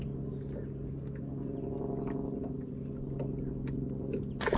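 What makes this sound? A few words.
boat motor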